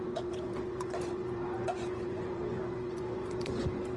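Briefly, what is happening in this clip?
Eating sounds: a metal spoon and fork clicking and scraping against a plastic plate at irregular moments, with soft wet chewing, over a steady hum.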